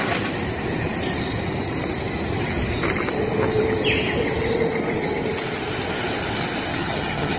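Steady, high-pitched drone of rainforest insects, with a short faint falling chirp about halfway through.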